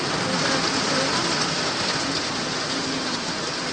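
Heavy rain falling steadily in a downpour, a dense, even hiss.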